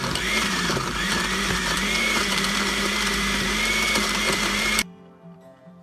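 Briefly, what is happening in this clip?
Countertop blender running at speed, puréeing a lettuce, apple, date and soy milk smoothie. Its motor whine dips in pitch a few times as it takes the load.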